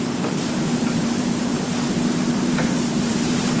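Steady hiss with a constant low hum from background machinery running in the room.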